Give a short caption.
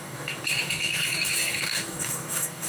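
Salt and pepper being added by hand over a wok of pork.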